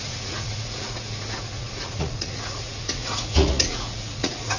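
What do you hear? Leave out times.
Spatula stirring and scraping a thick masala paste in a metal kadai as it sizzles in oil while being sautéed down (kasha). Scattered clicks of the spatula on the pan.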